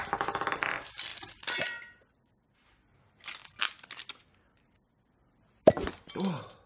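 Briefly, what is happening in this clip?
Glass Christmas ornaments breaking and clinking: clusters of sharp cracks and tinkles.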